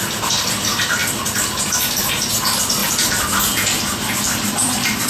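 Crumpled wad of waste paper rubbed back and forth over pencil shading on a drawing sheet, blending the graphite smooth: a steady soft rustling hiss with small scratchy ticks.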